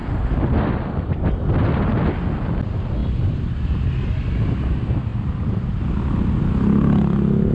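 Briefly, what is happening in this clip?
Wind buffeting a helmet-mounted camera's microphone while riding a Yamaha Mio Gravis scooter, with the scooter's engine humming underneath.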